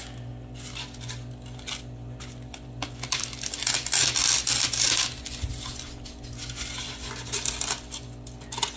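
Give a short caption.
Kitchen knife shaving the edge of a styrofoam disc: irregular bouts of scraping and crunching of the foam, with short pauses between strokes.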